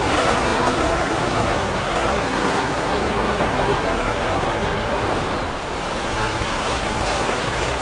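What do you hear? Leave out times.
Steady wind buffeting the microphone over the wash of water.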